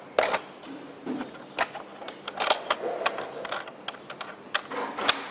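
An uneven series of sharp clicks and knocks from hands working the metal locks and plastic frames of LED display rental cabinets, loudest about five seconds in.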